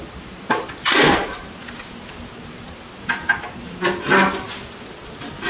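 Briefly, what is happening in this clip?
Pliers working the wheels and axles off a 1962 Tonka pressed-steel toy pickup: irregular metal-on-metal clicks and scrapes, with parts knocking on a wooden workbench.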